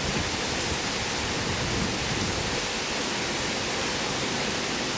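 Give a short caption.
Heavy thunderstorm rain pouring down steadily, a dense, even hiss with no breaks.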